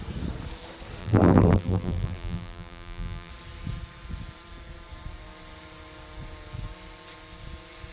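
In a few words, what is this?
car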